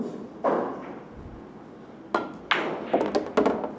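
Pool balls knocking on a table as a shot is played on the five ball: a click about half a second in, then two sharper clacks a little past two seconds, followed by a few lighter ticks as the balls settle.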